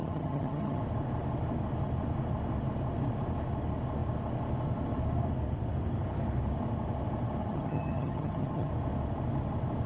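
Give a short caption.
Caterpillar C9 ACERT diesel engine of a 2004 Neoplan AN459 articulated transit bus running steadily, heard from inside the cabin, with no marked rise or fall in pitch.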